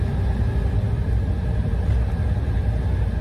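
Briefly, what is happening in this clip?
Jet airliner cabin noise while the aircraft rolls on the ground after landing: a loud, steady low rumble from the engines and the wheels on the concrete slabs.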